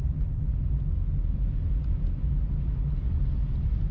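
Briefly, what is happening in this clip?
A car driving along a wet city road: steady low engine and road rumble.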